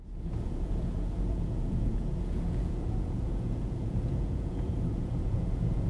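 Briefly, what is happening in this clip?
Steady low rumble of a car's engine and tyres on a snow-covered road, heard inside the cabin.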